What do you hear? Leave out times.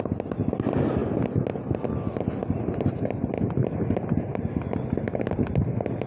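Fireworks display going off across the water.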